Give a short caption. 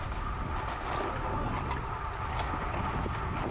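Steady wind noise on a bike-mounted camera microphone from a road bike moving at about 20 mph, heavy and low-pitched throughout.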